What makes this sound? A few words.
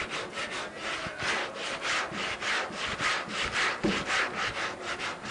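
hand tool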